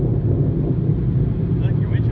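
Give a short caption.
Automatic tunnel car wash heard from inside the car's cabin: a steady, loud low rumble of the wash machinery.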